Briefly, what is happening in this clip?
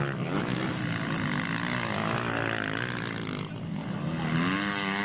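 Several motocross bikes' engines revving as they ride through a dirt corner, overlapping, each pitch rising and falling with the throttle.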